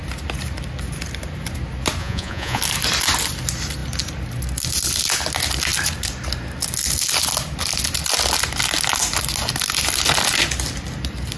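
A wax-paper baseball card pack wrapper being torn open and crinkled. There is a dense run of crackling tears from about three to ten seconds in, with a few scattered clicks before it.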